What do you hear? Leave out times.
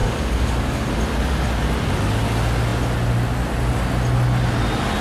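City street traffic: a steady wash of passing cars and engines.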